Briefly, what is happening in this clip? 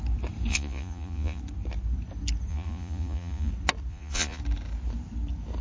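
Close-up chewing and crunching of spicy golden apple snail salad eaten with sticky rice, with several sharp crunches or clicks, over a steady low rumble.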